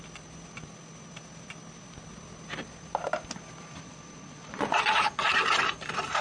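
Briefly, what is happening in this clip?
Two runs of quick, rhythmic scraping and tapping strokes.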